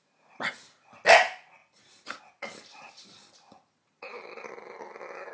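English bulldog giving two sharp barks about half a second in, then a few softer short sounds. Just past halfway it breaks into a long, continuous growl that keeps going.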